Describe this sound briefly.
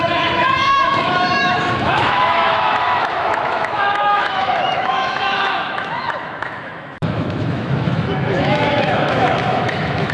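Indistinct voices of basketball players calling out on an indoor court during a game.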